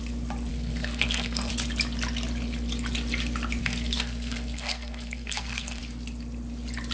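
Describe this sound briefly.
Water splashing and sloshing as hands swish and knead blanched castor bean leaves in a stainless steel bowl of water, with drips as the wet leaves are squeezed out.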